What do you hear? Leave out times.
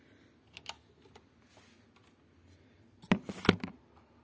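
Typing on a computer keyboard: scattered bursts of keystrokes.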